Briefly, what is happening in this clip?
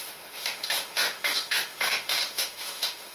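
A deck of tarot cards being shuffled by hand.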